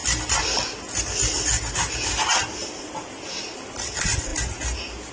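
Garlic clove grated on the fine side of a small metal box grater: quick scraping strokes that ease off midway, then pick up again, with a sharp tap near the end.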